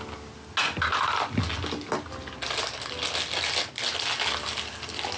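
Crinkly plastic toy wrapping being crumpled and pulled apart by hand, with a sharp plastic snap about a second in as a toy capsule comes open.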